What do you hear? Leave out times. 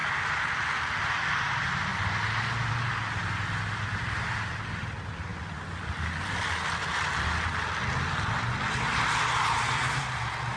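Audi S5 engine revving up and down over and over as the car slides sideways through a snow-covered lot, with a steady hiss from the tyres spinning in the snow.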